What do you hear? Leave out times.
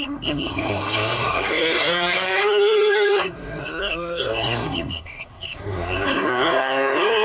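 Cow mooing: several long, drawn-out moos, one after another, with small birds chirping in the background.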